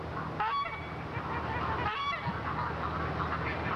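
Geese honking: one short call near the start and another about halfway through, over a steady background noise.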